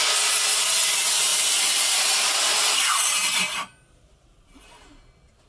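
Circular saw running and crosscutting a wooden board along a saw guide, a loud, steady cutting noise that cuts off abruptly about three and a half seconds in.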